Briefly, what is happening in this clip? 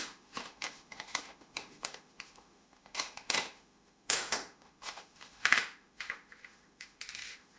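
Small metal and plastic banana-plug parts being handled and set down on a tabletop.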